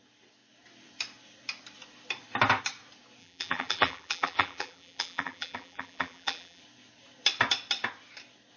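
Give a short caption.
A metal spoon stirring and scraping mashed potato salad in a glass dish, with repeated sharp clinks of the spoon against the glass.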